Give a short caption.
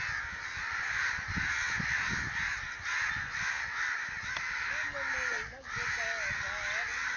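A continuous, dense chorus of many birds calling outdoors.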